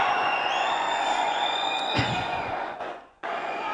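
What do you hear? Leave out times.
Large crowd cheering and whistling, the noise slowly dying away under many short, sharp whistles.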